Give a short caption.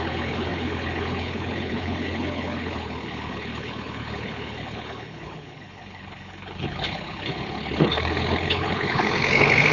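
Backhoe loader's diesel engine running and changing revs as the machine drives and works its front bucket.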